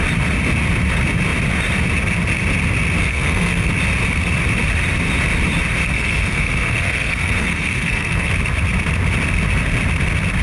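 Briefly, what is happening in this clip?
Motorcycle cruising at a steady speed, heard from a camera mounted on the bike: a constant engine drone mixed with wind rushing over the microphone.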